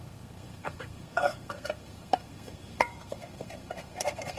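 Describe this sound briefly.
A utensil scraping and tapping against the inside of a metal canteen cup and a metal mess-kit plate as scrambled eggs are scraped out: irregular clicks and scrapes, a few with a short metallic ring.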